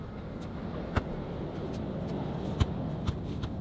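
A basketball bouncing on an outdoor asphalt court, heard as a few sharp, irregularly spaced thuds over steady outdoor background noise.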